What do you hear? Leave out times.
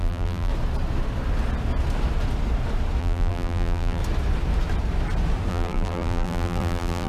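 Steady low rumble of engine, road and wind noise inside the cab of a 1984 Ford Shasta motorhome driving at highway speed.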